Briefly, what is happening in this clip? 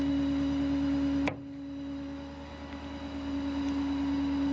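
Ford F-550 utility truck idling, a steady hum with a strong held tone.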